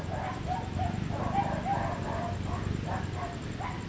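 A chorus of short, repeated animal calls, several a second, over a steady low rumble.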